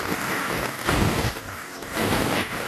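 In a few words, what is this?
air blow gun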